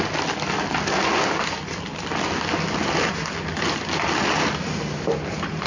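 Clear plastic wrap and a nylon bag rustling and crinkling in several bursts as a plastic-wrapped tripod is pulled out of its carry bag, with a sharp click about five seconds in.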